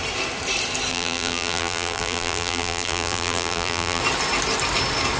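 Breaded pieces deep-frying in hot oil: a steady sizzle with many fine crackles.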